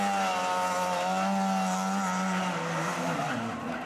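Trabant 601 rally car's two-stroke twin-cylinder engine running as the car passes close by, a steady note that wavers slightly, then fades away about three seconds in as the car moves off.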